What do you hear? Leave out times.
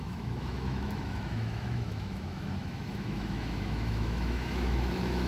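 Street traffic: a steady engine rumble from vehicles on the road.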